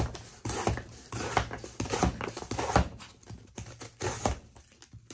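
Cleaver-bladed folding knife slicing through double-wall corrugated cardboard in a run of quick strokes, about two a second, with a short pause around three and a half seconds in.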